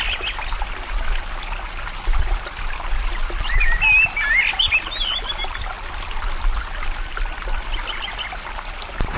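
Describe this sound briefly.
Shallow stream trickling over pebbles.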